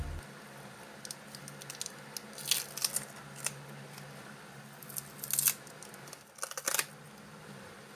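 Paper photo prints being peeled off a wall, the tape tearing away in short crunchy crackles, several times over.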